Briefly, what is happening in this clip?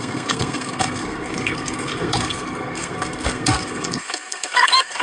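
Metal spoon clinking and scraping against a ceramic plate while stirring sliced pork in a wet soy-sauce and cornstarch marinade, with the coated meat squelching.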